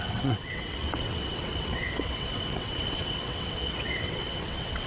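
Steady insect chorus, several high, even tones held without a break, with a few faint clicks.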